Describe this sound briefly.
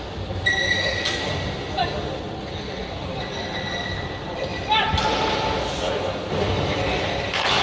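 Badminton rally in a large indoor hall: a run of sharp racket-on-shuttlecock hits and thuds of footfalls on the court.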